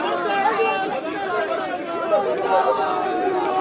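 Crowd of men talking and shouting over one another, many voices at once with no single speaker standing out.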